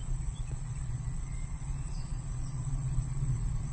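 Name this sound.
diesel locomotive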